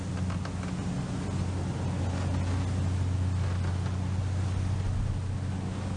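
A 69-foot Fairline motor yacht running at cruising speed: a steady, loud low engine drone, with the rush of its wake and wind over it.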